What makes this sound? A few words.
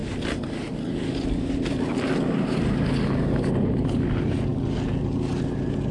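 vehicle engine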